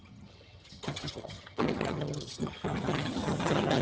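Rustling and scraping of a Tucktec folding kayak's stiff plastic hull as it is handled rolled up with its straps. The sound starts about a second in and gets loud from about two seconds in.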